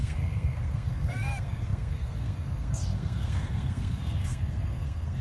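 A few short, high animal calls: one about one and a half seconds in that rises and falls, one about three seconds in that drops sharply in pitch, and a few fainter ones after it. A steady low rumble runs underneath.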